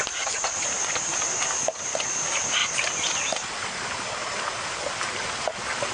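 Forest ambience: a steady high-pitched insect drone that stops about three and a half seconds in, over a constant hiss with scattered small clicks and crackles.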